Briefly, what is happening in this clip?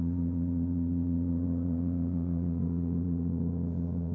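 Large gongs played continuously with mallets: a steady, deep drone with many ringing overtones, no separate strikes standing out.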